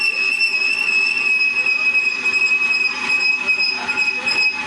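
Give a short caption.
Metal lathe turning a long pipe, with a loud, steady high-pitched squeal over the machine's running.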